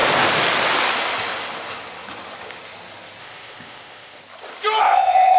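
A big splash as a person plunges into a swimming pool: a sudden loud crash of water whose spray and slosh die away over about two seconds. Near the end a man starts a long, held shout.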